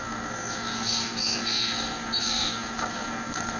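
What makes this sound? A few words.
bird nest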